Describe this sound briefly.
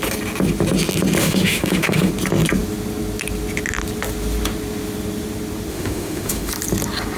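Hands handling soft modeling clay and foam pieces in a glass dish: scattered soft clicks and taps.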